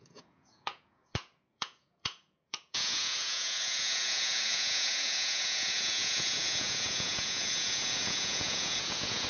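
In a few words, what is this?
angle grinder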